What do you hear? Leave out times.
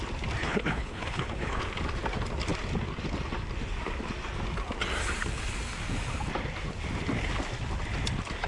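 Steady wind rushing over an action camera's microphone while a mountain bike is ridden hard over rough grass and dirt, with tyre noise and frequent knocks and rattles from the bike.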